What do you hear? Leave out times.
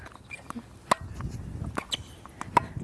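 Tennis balls being struck by rackets: a string of sharp pops at irregular spacing.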